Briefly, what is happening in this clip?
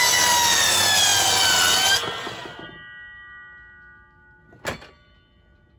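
Electric mitre saw cutting wooden boards, its motor whine dipping and rising as the blade works through the wood.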